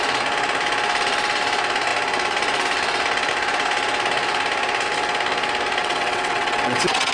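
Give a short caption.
Film projector running.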